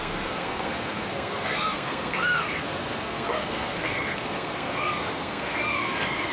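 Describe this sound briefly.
Newborn Persian kitten mewing.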